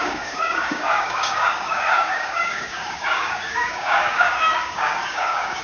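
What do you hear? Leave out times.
Young puppies, about eight to ten weeks old, making small high yips and whines, scattered and overlapping, as they play together.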